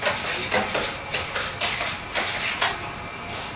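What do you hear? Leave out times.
Light taps, clicks and rustles of stiff cards being handled and set in place on a card house, coming in two short flurries.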